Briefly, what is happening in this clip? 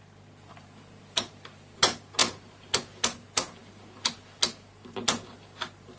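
Rotary selector switch of an AVO VCM 163 valve tester being clicked through its positions, about a dozen sharp clicks at uneven spacing, over a faint low hum. This is the shorts test on a hot Mullard EL34, with the switch stepped from position to position while the meter is watched.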